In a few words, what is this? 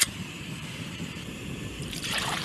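gas stove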